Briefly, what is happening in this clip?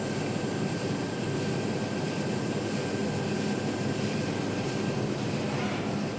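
Rollers of a motorcycle test stand driving a BMW motorcycle's front wheel, a steady mechanical running noise.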